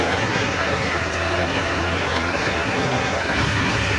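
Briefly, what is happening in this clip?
A heavy engine running steadily, with a constant hiss over its hum.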